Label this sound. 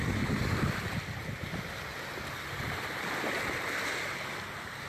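ocean waves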